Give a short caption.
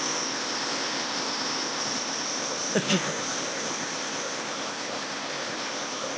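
Whitewater of a fast mountain stream cascading over boulders, a steady rushing noise.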